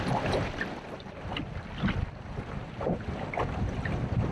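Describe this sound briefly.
Aluminium jon boat running at full speed into about a one-foot chop: the hull slaps and water splashes at irregular intervals over a steady rush of water and wind.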